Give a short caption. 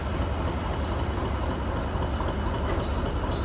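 A train's steady low rumble with faint high chirps above it.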